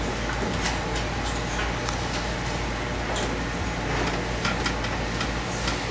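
Room tone: a steady low hum and background noise, with scattered small clicks and knocks.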